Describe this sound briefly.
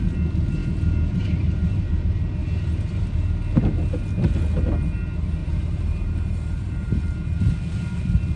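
Railroad crossing warning bell ringing steadily over a heavy low rumble of wind and rain, with the occasional passing car on wet pavement. The crossing is activated with no train present, a malfunction the uploader puts down to the storm.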